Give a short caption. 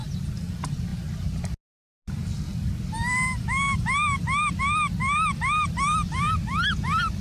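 Baby macaque crying.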